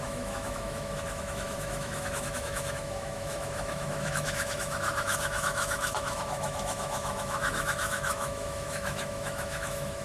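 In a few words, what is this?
toothbrush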